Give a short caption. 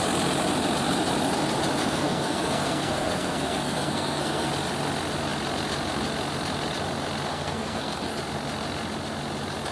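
Swaraj 963 FE tractor-mounted combine harvester working a crop, its engine and threshing machinery running steadily and growing gradually fainter as it moves away.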